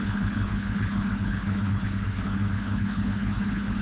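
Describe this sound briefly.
Diesel engine of a demolition excavator running steadily under load, with a faint high hydraulic whine that wavers in pitch.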